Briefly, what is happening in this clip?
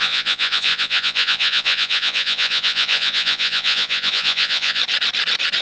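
Edge of a small glass disc rubbed rapidly back and forth on coarse cloth-backed sandpaper: a fast, even rasping of strokes, grinding a bevel onto the rim.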